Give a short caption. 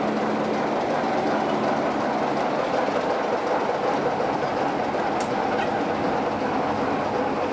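A BR Class 33 'Crompton' diesel locomotive's Sulzer eight-cylinder engine running as it moves slowly past.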